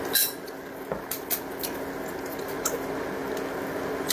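Steady buzzing hum and hiss from an electric induction cooker heating a pot of hot-pot broth. Several short, light clicks sound over it, the loudest about half a second in.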